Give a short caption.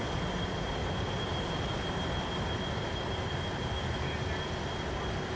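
Heavy wrecker's diesel engine running steadily under load while its boom winches pull an overturned garbage truck upright, with a steady high whine throughout.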